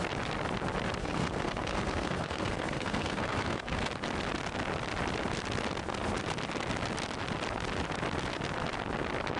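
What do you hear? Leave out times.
Mazda Miata's four-cylinder engine pulling at track speed, heard from inside the cabin under a loud, steady rush of wind and road noise.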